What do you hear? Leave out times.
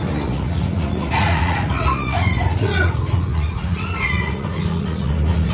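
Birds calling: many short chirps throughout.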